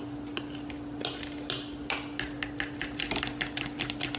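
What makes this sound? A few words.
fork in bowl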